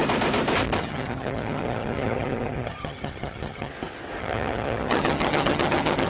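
Humvee turret-mounted .50-calibre machine gun firing two long bursts of about a second and a half each, one at the start and one about five seconds in, with quieter gunfire between them.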